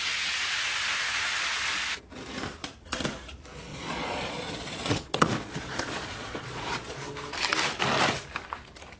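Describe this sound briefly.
Plastic bags crinkling and a cardboard box rustling as bagged model shipping containers are unpacked by hand, in irregular crackles.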